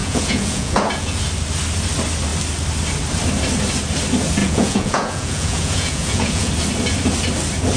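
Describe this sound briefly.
Vegetables sizzling in a wok over a high gas flame while a metal ladle stirs them, the ladle knocking sharply against the wok a handful of times at uneven intervals. A steady low hum runs underneath.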